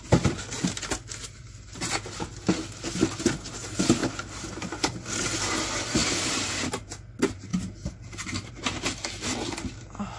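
Packing handled by hand: cardboard boxes being moved and plastic packaging bags rustling, with scattered knocks and scrapes.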